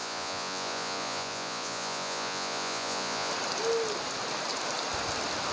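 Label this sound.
rain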